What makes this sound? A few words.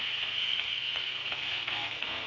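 circular saw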